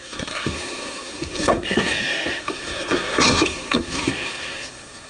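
Hands working a brake caliper bracket and its rubber-booted slide pins: scattered light metal clicks and knocks with some rubbing, and one sharper click a little over a second in.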